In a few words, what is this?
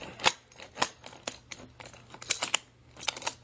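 clicking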